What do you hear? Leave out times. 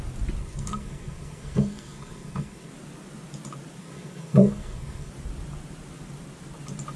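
A few scattered clicks and knocks from computer work, mouse clicks and light bumps at the desk, over a quiet room background.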